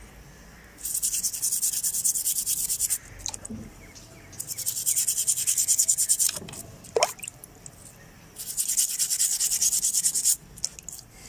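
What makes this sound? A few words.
toothbrush scrubbing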